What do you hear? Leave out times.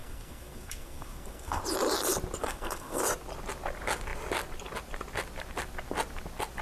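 Close-miked chewing of cabbage kimchi with curry rice.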